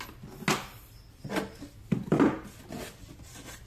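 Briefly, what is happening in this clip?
PVC pipe being sawn by hand with a bare hacksaw blade, in fast back-and-forth strokes that cut out a rectangular panel.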